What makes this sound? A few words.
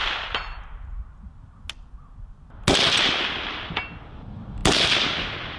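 suppressed rifle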